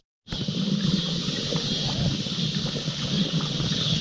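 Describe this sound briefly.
Steady high-pitched drone of an evening insect chorus, with water trickling underneath.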